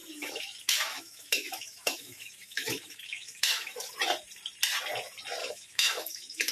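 Metal ladle scraping and clanking against a metal wok as pork pieces are stirred and browned in oil, about one or two strokes a second.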